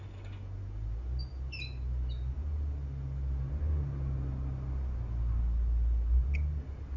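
A half-inch ARP head stud being threaded by hand into an aluminium Subaru EJ257 block, giving a few short, high metallic squeaks about one to two seconds in and one sharp click near the end, over a steady low rumble.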